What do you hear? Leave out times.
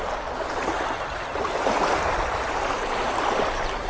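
Small waves lapping and washing onto a shallow pebbly lakeshore: a steady wash of water.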